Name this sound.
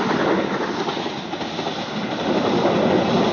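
passenger train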